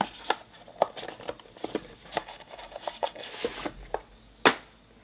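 Trading cards being handled and laid down on a stack by hand: a run of light, irregular clicks and taps, the sharpest one about four and a half seconds in.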